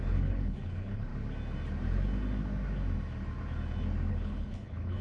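A diesel engine runs steadily with a low rumble. Over it, a vehicle's reversing alarm repeats short, high beeps, about one every three quarters of a second.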